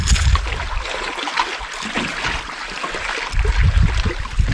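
Small waves lapping against a fishing boat, with gusts of wind rumbling on the microphone near the start and again near the end, and a few light clicks as a smallmouth bass is unhooked.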